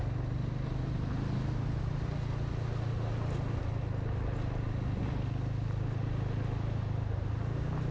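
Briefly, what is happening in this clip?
Motorcycle engine running steadily while riding on the road, with a rushing noise over it.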